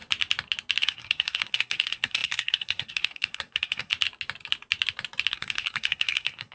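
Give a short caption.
Typing on a Geonworks Frog TKL mechanical keyboard with stock Mamba long-pole switches on an FR4 half plate and GMK keycaps.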